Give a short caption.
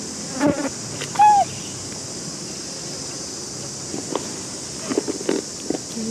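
Steady high-pitched insect drone.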